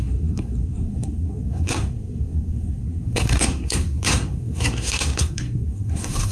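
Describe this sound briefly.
Plastic snack packets crinkling in short irregular bursts as they are picked up and handled, over a steady low room hum.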